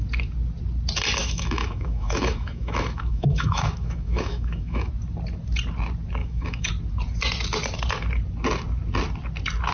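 Tortilla chips being bitten and chewed close to the microphone: irregular crisp crunches, the loudest bites about one and three and a half seconds in, over a steady low hum.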